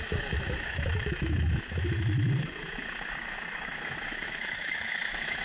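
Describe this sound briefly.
Underwater sound with dolphins: a steady hiss and hum through the water, like a boat's engine heard below the surface.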